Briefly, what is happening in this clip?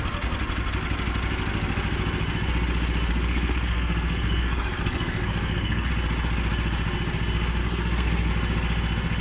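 Woodland Mills portable bandsaw mill running under load, its band blade sawing lengthwise through an alder log.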